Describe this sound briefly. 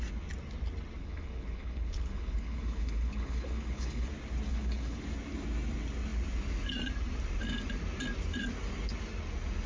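Steady low vehicle rumble heard from inside a car cabin.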